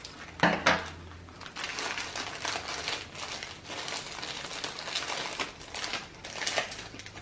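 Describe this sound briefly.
Paper and clear plastic packaging being unwrapped by hand: irregular crinkling and rustling in bursts with short pauses, and a few sharper crackles.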